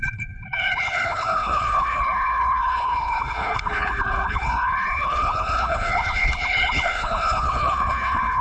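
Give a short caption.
Fire truck sirens on an emergency run.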